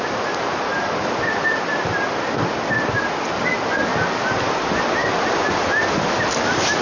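Woodland ambience: a steady hiss, with a bird calling a long string of short notes and a faint high chirp repeating regularly. A few light clicks come near the end.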